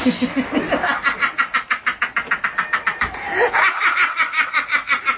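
A man laughing hard in a rapid, rhythmic cackle of about six bursts a second, breaking off about three seconds in to gasp for breath, then cackling on.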